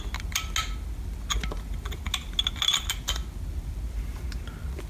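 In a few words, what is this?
milling machine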